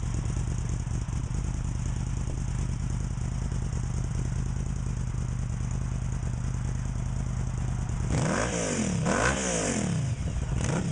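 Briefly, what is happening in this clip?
2009 Yamaha VMax's V4 engine idling steadily through an Akrapovic mid pipe and Remus mufflers, with the throttle blipped.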